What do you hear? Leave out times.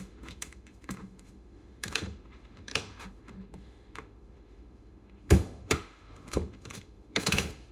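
Kitchen scissors snipping through a live blue crab's shell and legs, and the shell cracking as it is broken apart by hand: irregular sharp clicks and snaps.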